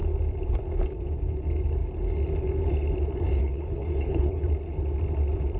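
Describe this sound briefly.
Steady low rumble of a slow-moving vehicle's running and road noise, heard from on board.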